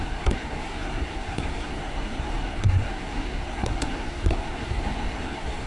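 Scattered clicks of a computer mouse and keyboard keys, about six at uneven intervals, one near the middle with a dull low thud under it.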